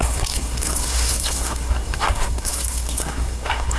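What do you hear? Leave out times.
Close-miked eating: a person chewing big handfuls of rice and meat curry with the mouth full, wet smacking with crisp crunching clicks coming irregularly all the way through.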